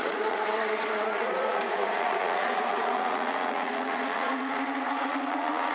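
A pack of Legend race cars running together at racing speed, their Yamaha motorcycle engines making several overlapping engine notes whose pitches drift slightly up and down.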